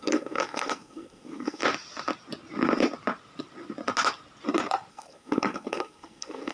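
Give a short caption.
A person biting and chewing brittle pieces of baked clay close to the microphone.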